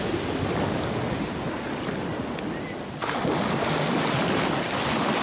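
Ocean surf washing onto a beach: a steady rush of small waves that dips slightly, then gets louder abruptly a little over two and a half seconds in.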